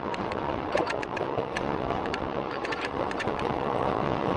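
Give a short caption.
A moving passenger train's coaches rolling on curving track, heard from aboard: a steady loud rush of wheel and running noise.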